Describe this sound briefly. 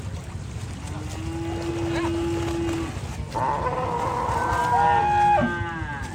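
Zebu bulls mooing, several long calls one after another, some rising and falling in pitch, over a steady low rumble.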